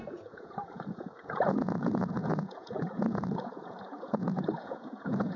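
Water splashing and gurgling in irregular rushes, then cut off abruptly at the end.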